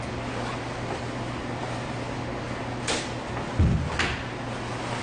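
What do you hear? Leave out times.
Quick karate kata moves.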